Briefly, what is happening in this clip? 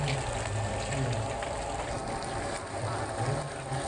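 Hot oil sizzling as batter-coated fish and shrimp deep-fry in large steel woks, with short clinks of metal tongs against steel strainers.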